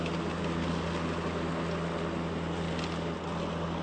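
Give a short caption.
Ryobi 40V HP Whisper Series cordless self-propelled mower running steadily while cutting grass: its brushless motor and 21-inch blade give a quiet, even hum, with a couple of brief ticks.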